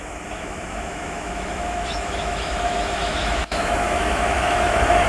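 WAP7 electric locomotive approaching at speed with its steady high whine, growing steadily louder over a low rumble from the train.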